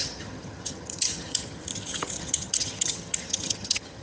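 Transfer tape with adhesive foil vinyl being peeled back flat from its paper backing: a quiet run of small, sharp crackles and ticks, irregularly spaced, starting about a second in.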